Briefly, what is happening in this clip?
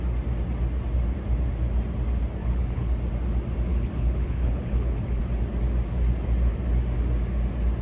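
Steady low rumble inside a passenger car of a steam-hauled train pulling slowly away from a station.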